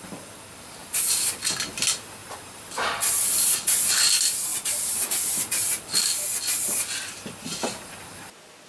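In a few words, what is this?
hiss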